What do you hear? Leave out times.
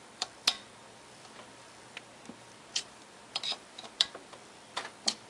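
Irregular metal clicks and ticks, single and in quick little clusters, from a T-handle Allen wrench working the socket screws of an electric motor's drive-end flange. The screws are being snugged up in turn to draw the plate down evenly and reseat the new drive-end bearing.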